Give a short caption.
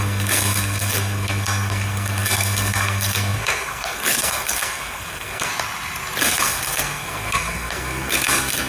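Motor-driven wooden CrunchLabs belt toy running.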